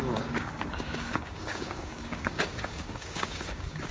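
Footsteps on a dirt path, a run of light, irregular steps with small knocks and rustles from the phone being carried.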